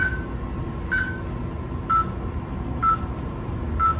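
Bedside patient monitor's pulse-oximeter beep sounding about once a second, in time with the heartbeat. The beep's pitch steps down slightly about two seconds in. A faint steady tone and low equipment hum run under it.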